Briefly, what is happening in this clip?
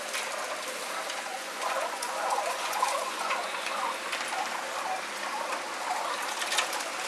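Feral pigeons pecking grain and scuffling on a tiled ledge: a rapid scatter of small taps and clicks.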